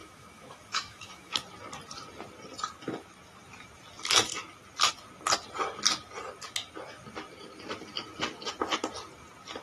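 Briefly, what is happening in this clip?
A person chewing a mouthful of rice, omelette and raw vegetables eaten by hand, heard close and faint.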